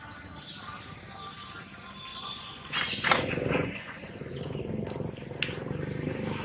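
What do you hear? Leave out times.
Near-quiet outdoor ambience with a few faint, short bird chirps.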